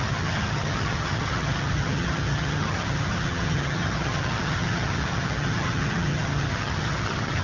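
Thunderstorm: steady rain hiss under a low rumble that swells from about two seconds in and eases off after about six seconds.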